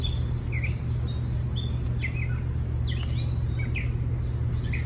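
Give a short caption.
Songbirds chirping with many short, scattered calls over a steady low hum.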